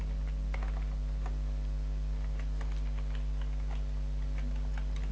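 Typing on a computer keyboard: irregular, quick keystroke clicks, over a steady low electrical hum.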